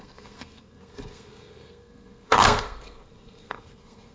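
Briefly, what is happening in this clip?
Dry rotini pasta crushed under a paperback book pressed down by hand.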